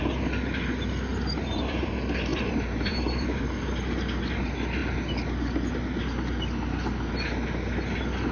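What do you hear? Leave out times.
Bulldozer's diesel engine running under load with the steel tracks clanking and rattling.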